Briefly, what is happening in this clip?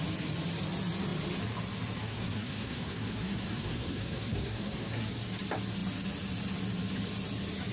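Burger patties sizzling on a flat-top griddle and fries frying in a deep fryer, with occasional short metal clinks and scrapes from a spatula. A steady low hum runs underneath.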